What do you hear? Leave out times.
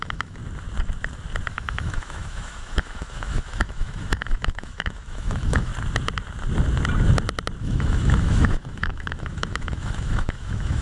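Mountain bikes rolling over a trail carpeted with fallen leaves: a continuous crackling, patter-like rustle of tyres through the leaves, dense with small clicks and rattles as the bike and camera jolt along. At times it turns into heavier, deeper rumbling.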